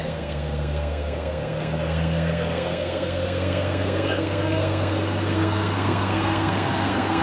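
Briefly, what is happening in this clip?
Covered hopper cars rolling slowly past on the rails, pushed by a trackmobile whose diesel engine runs with a steady low drone.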